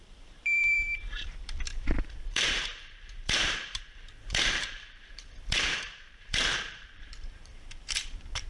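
A shot timer beeps once, about half a second in, then a shotgun fires five shots roughly a second apart. Fainter clicks and knocks come between the shots and near the end.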